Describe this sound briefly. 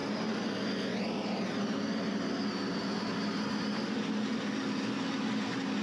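Diesel engines of a self-propelled forage harvester and a silage truck running steadily as the harvester chops corn and blows it into the truck box.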